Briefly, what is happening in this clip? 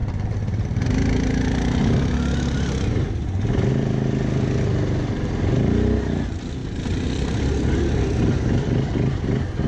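Quad bike engine running while riding, its pitch rising and falling as the throttle is opened and eased, with a few brief drops in level.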